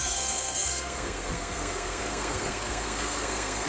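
Small benchtop band saw running, its blade cutting through a turned wooden chess-piece blank with a high hiss that stops abruptly about a second in; the saw then runs on with no wood in the blade.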